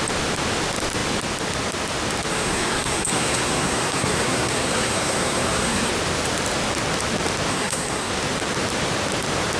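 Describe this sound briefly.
Steady rush of a nearby waterfall, with the crackling and snapping of a small bundle of dry twigs catching fire.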